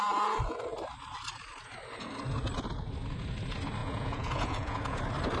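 Low rumble of a scooter moving along a street, with wind on the microphone and wheels on the road. It builds steadily louder after about two seconds, after a brief higher pitched sound at the start.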